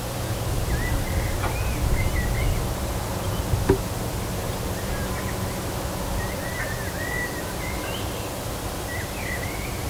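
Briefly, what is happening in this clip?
Outdoor ambience of faint distant songbirds singing short chirping phrases throughout, over a low steady rumble.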